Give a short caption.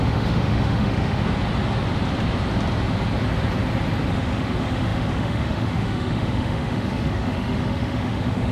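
Steady in-cab running noise of a DAF XG+ truck cruising: engine hum mixed with tyre and road rumble.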